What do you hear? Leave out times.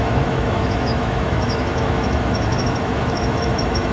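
Steady low cockpit rumble of a Boeing 737-800 full flight simulator on final approach.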